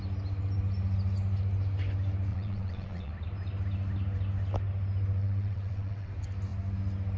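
A steady low machine hum, with a bird calling in a quick run of short high chirps for a few seconds and a few faint clicks.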